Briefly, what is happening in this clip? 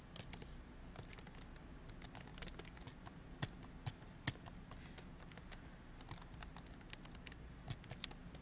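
Computer keyboard being typed on.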